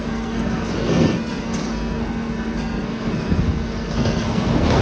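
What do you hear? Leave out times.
Low rumble swelling as a 60-metre, 440-tonne industrial stack, cut at its base by explosives, topples over, with a steady hum underneath.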